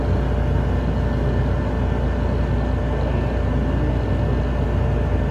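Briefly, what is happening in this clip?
Steady background hum and hiss with no distinct events.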